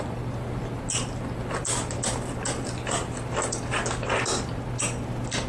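Close-up mouth sounds of eating king crab leg meat: short wet smacks and sucking clicks, irregular, about two a second, over a steady low hum.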